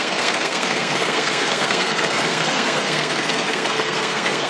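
Steady rain falling on a car's roof and windshield, heard from inside the car: an even hiss of many drops with no single strikes standing out.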